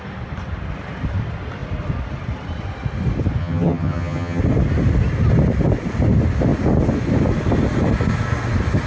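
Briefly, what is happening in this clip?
City street traffic.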